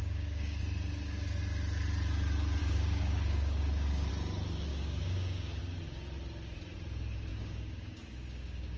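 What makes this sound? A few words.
traffic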